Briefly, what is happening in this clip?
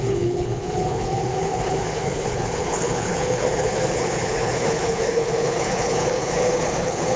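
Cabin running noise of a Saitama Railway 2000 series subway train underway in a tunnel.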